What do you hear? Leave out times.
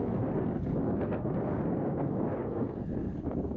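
Wind buffeting the microphone: a steady, low rumbling noise with gusts rising and falling.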